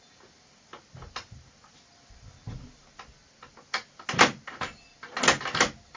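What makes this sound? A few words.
knocks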